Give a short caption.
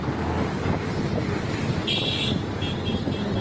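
Steady engine, road and wind noise of a moving bus heard at an open window, with vehicle horns.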